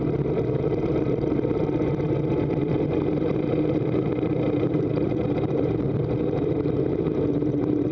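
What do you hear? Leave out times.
Harley-Davidson V-twin engine running steadily under load as the motorcycle climbs, with a constant rush of wind and road noise. The pitch shifts slightly now and then.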